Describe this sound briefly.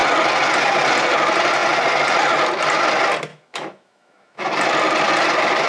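Small battery-powered electric motor of a plastic working model four-cylinder engine running steadily, driving its plastic pistons, gears and fan belt.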